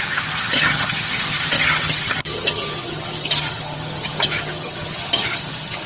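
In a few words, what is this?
stir-frying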